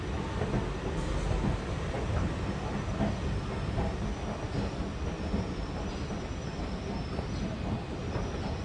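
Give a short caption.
Train running on the rails.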